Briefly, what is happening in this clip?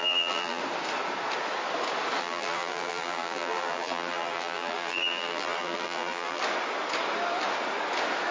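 Steady road traffic passing below, with short, shrill blasts on a traffic officer's whistle.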